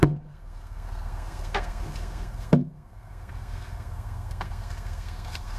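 A heavy cedar cant being rolled over onto a stack of cants, giving two loud wooden thuds about two and a half seconds apart, the second the louder. A steady low hum runs underneath.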